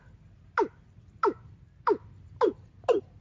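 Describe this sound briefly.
Bird-trapping lure recording of the 'ayam tembaga' bird call.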